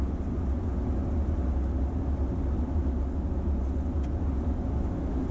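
Steady low rumble of road, tyre and drivetrain noise heard inside the cab of a 2021 Toyota Tacoma TRD Off Road cruising at about 60 mph.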